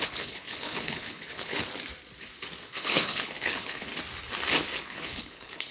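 Puppies shifting about on newspaper in their bed, the paper rustling and crinkling in irregular soft bursts, loudest about three seconds in and again just before five seconds.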